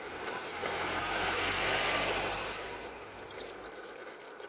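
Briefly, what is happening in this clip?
Road traffic: a motor vehicle driving past on the road beside the pavement.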